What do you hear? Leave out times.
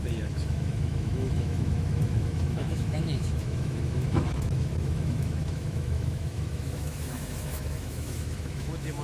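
Inside a Mercedes-Benz O530 Citaro city bus on the move: the engine and drivetrain drone over road rumble.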